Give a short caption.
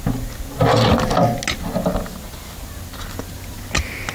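Metal wheelbarrow knocking and rattling as it is wheeled over stony ground and tipped to dump a load of soil.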